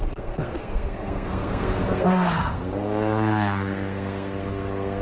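MBK Booster 50cc two-stroke scooter engine running at speed. About two and a half seconds in it revs up and then holds a steady high note.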